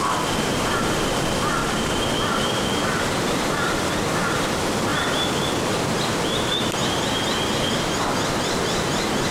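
Australian bushland ambience with birds calling: a thin, high call held for about three seconds, then a run of rapid, evenly repeated high chirps from about halfway through.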